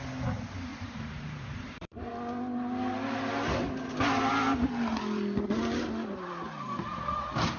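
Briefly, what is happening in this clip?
Sports car engine revving up and down as the car drives through deep floodwater.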